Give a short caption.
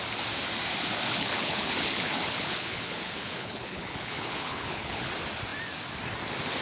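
Small waves washing onto a sandy beach in a steady rush, with wind buffeting the microphone.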